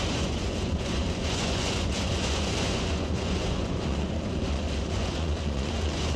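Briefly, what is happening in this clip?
Hurricane wind and hard driving rain, with gusts buffeting the microphone in uneven surges.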